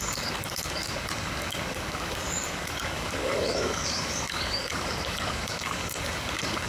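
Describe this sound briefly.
Close-up eating sounds of grilled shrimp.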